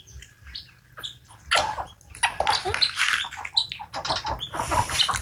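A single sharp tap, then a thin plastic snack packet crinkling and crackling as it is handled, from about two seconds in.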